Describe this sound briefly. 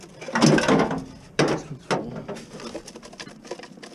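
Aluminium gutter sections and downspout elbows clattering as they are handled and dropped into the back of a car.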